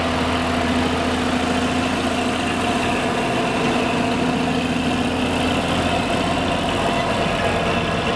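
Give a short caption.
Schlüter tractor's diesel engine working steadily under load while pulling a Kelly Diamond disc-chain harrow through cultivated soil.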